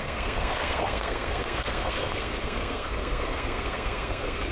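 Shallow creek water running over rocks, with light splashing from a hand in the water as a small trout is let go. There is one sharp click about two seconds in.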